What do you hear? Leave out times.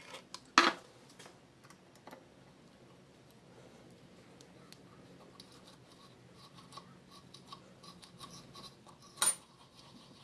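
A hand tap being turned into a freshly drilled hole in a steel table top, giving faint scraping and a few sharp metal clicks.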